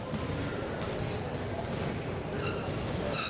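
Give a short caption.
Basketball bouncing on a hardwood gym floor amid the hall's murmur of voices, with a few short high squeaks.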